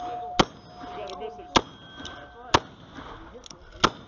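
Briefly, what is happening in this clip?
Rapid gunfire from a revolver and a long gun.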